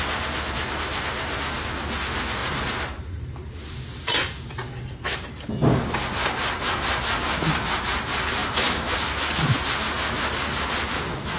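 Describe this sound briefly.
Hands rubbing and handling blue tape on a sheet-steel headlight bucket at a metal workbench, a steady scuffing broken by a few sharp clicks of tools or parts touching the bench.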